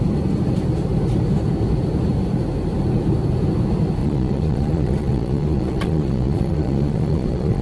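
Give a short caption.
Airbus A350-900 cabin noise during the climb after takeoff, heard from a window seat: a steady, even rumble of Rolls-Royce Trent XWB engine and airflow noise.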